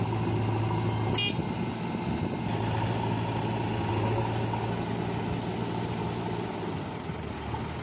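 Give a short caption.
Diesel engines of a JCB 3DX backhoe loader and a four-cylinder Mahindra 585 DI tractor running steadily as the backhoe loads soil into the tractor's trolley, the pitch rising and falling a little with the work.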